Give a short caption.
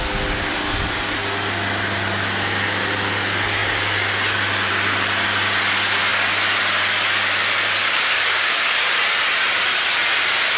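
Spray-plaster machine running with a low steady hum, under the loud, steady hiss of a hose-fed spray gun spraying plaster onto a wall.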